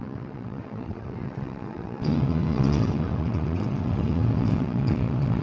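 Street traffic with a vehicle engine running; about two seconds in the sound steps up louder to a steady low engine hum.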